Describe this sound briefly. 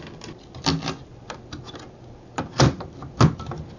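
Scattered light clicks and taps of small plastic and metal laptop parts being handled inside an open Acer Aspire E5-571: ribbon-cable connectors unlatched with metal tweezers and the motherboard worked loose from the plastic chassis.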